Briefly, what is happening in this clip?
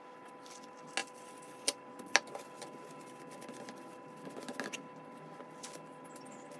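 Cling film crinkling and scattered sharp taps as scone dough is handled and a drinking glass presses down on a wooden cutting board, over a faint steady hum.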